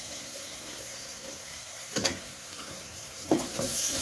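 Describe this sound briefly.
Cubed raw potatoes sizzling in hot oil in a steel pan, with a steel ladle scraping and knocking against the pan as they are stirred.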